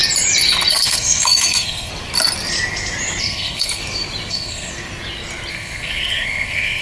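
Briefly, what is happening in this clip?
Small songbirds singing and calling in woodland, in many short chirps and whistles, with a quick run of repeated notes late on. Scattered sharp clicks run through the calls.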